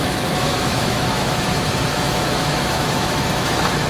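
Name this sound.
machinery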